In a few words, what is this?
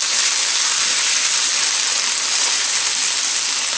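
frying food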